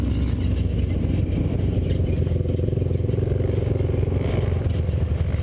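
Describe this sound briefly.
Dune buggy engine running under load while driving over sand.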